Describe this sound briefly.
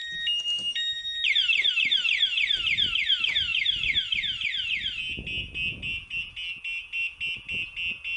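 Aftermarket motorcycle alarm siren under the seat of a Suzuki Bandit 600 going off, set off by someone sitting on the bike.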